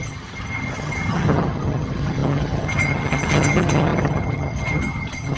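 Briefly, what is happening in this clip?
Mountain bike descending a dirt trail, heard from a rider-mounted camera: a steady rumble of tyres over dirt and stones, with wind on the microphone and the bike rattling.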